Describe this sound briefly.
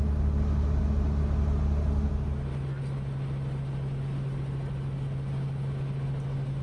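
A loud, steady low motor hum.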